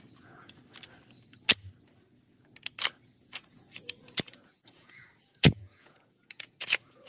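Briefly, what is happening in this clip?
Sharp metal clicks and clacks of an M16A2 rifle being handled, its action and parts worked by hand: a few dozen irregular clicks, some single, some in quick pairs.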